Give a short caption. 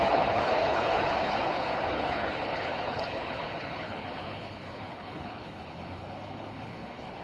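Two Class 43 HST power cars running light pass at speed.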